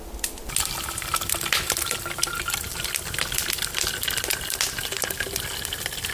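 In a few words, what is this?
pouring water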